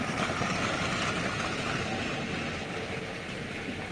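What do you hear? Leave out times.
Battery-powered TrackMaster Thomas toy train whirring along plastic track, its small motor giving a steady high whine.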